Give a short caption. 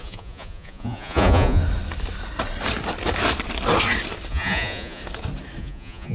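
Several knocks and clicks of tools being handled.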